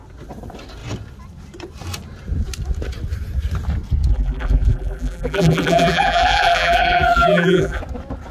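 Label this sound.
rooster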